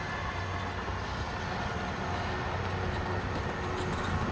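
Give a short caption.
Tri-Rail commuter train passing, its diesel locomotive running and its wheels rumbling and clattering over the track, slowly growing louder.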